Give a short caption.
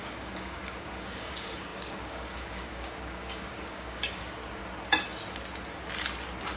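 Eating sounds: fried instant noodles slurped and chewed.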